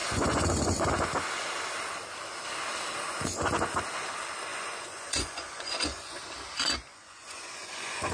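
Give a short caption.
Handheld butane jet torch burning with a steady hiss as it heats an iron ball, the noise swelling now and then.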